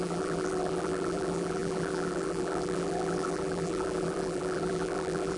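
A faint, steady hum at a constant pitch over low background hiss.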